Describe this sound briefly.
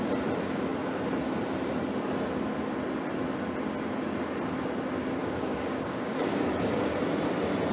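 Steady road and wind noise inside a car cruising at highway speed, with a faint low hum.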